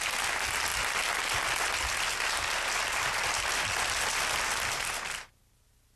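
Audience applauding steadily, then fading out to near silence near the end.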